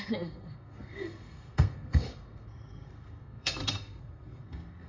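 A metal spatula knocks sharply twice on a stainless steel wok, about half a second apart. Near the end there is a shorter clatter as it is laid in the empty wok.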